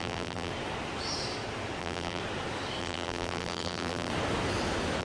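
Steady hiss of indoor ambient noise with a few short, high bird chirps, one every second or two.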